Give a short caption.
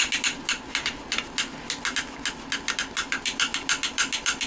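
Computer keyboard typing.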